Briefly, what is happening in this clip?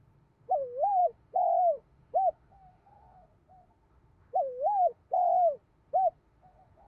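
Spotted dove cooing.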